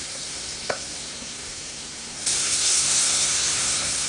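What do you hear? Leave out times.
Marinated chicken thighs sizzling on a hot gas grill grate as they are laid down one by one.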